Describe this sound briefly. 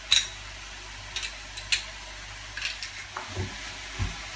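Kitchen clatter of a wooden spoon scraping and tapping a glass bowl over a frying pan of grated cauliflower, with scattered clicks.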